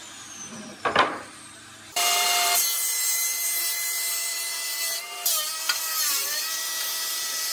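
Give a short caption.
Thickness planer running steadily, its motor pitch sagging briefly several times as boards feed into the cutter head under load.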